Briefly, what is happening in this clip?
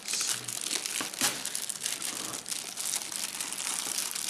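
Clear plastic packaging bag crinkling and rustling as hands grip and lift the espresso machine wrapped inside it, an irregular crackle that comes and goes.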